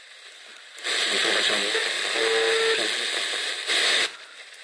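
Videoton Camping de luxe radio's loudspeaker hissing with loud static as the tuning knob is turned between stations, from about a second in, with a short steady whistle near the middle and a second brief burst of static near the end; faint hiss before and after.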